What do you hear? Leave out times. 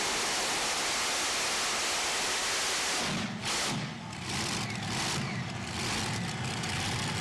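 Multi-engine modified pulling tractor running flat out under load, a loud, dense, steady engine noise.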